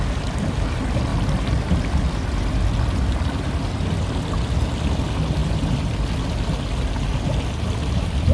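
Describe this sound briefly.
Water spilling over a low stone step in a garden stream.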